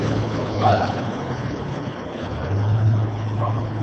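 A motor vehicle's engine runs close by as a steady low hum over road and wind noise. The hum drops out briefly in the middle, then returns and rises a little in pitch near the end.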